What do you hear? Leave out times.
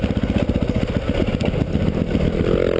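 Dirt bike engine heard from the rider's helmet, rising and falling with the throttle, with the bike clattering over rough ground.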